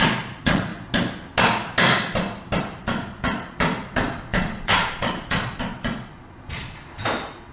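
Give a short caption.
Rubber mallet tapping the starter clutch shaft assembly into its seat in a Honda CBX 1000 engine's aluminium upper crankcase.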